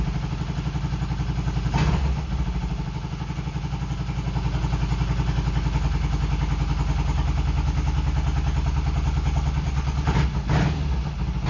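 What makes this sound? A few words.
motorcycle engine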